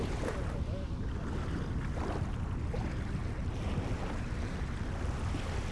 Pirita Beach Tallinn, waterfront
recording from the Sonic Surveys of Tallinn workshop, May 2010